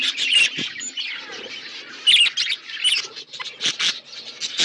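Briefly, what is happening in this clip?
A flock of budgerigars chattering nonstop: a dense mix of quick chirps, warbles and squawks. A few brief low thumps are heard here and there.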